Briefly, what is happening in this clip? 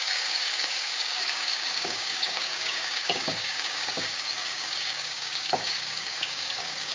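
Ground spice paste sautéing in hot oil in an aluminium wok: a steady frying sizzle with scattered clicks and pops.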